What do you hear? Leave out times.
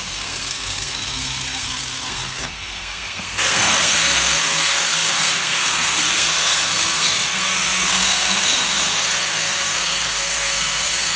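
Angle grinder with a wire cup brush running steadily as it scrubs old grime from a railway wagon's frame.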